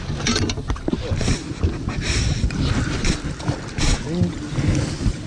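Scattered knocks and clatter of gear being handled on a small fishing boat's deck, over wind noise on the microphone and a low rumble. A short voice sound comes about four seconds in.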